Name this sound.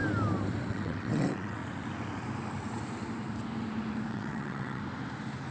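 car engine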